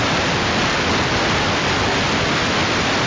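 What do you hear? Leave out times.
Loud, steady static hiss with no speech, running evenly without change.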